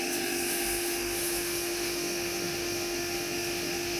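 Steady low hum with a faint hiss: background room tone, with no distinct sounds.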